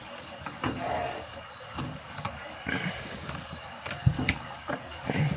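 Small clicks and knocks of needle-nose pliers and stiff copper wire being worked in a metal electrical box as bare ground wires are twisted together at an outlet, with a few duller thumps a little past four seconds in.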